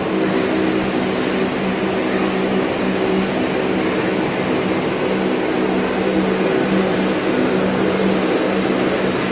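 Airbus A319 jet airliner's twin turbofan engines running steadily on the takeoff roll: an even rushing noise with a steady low hum.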